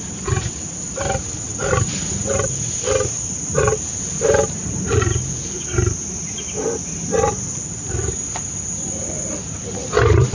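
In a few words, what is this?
lion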